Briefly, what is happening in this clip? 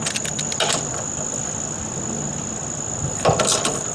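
Socket ratchet on the 12 mm strut-bar nuts: scattered metal clicks and clinks of the ratchet and socket.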